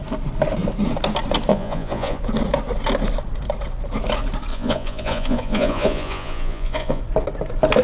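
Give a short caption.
Handling noise from pushing a filter sock onto a fuel pump in its plastic housing: a run of soft, irregular plastic taps, scrapes and rustles.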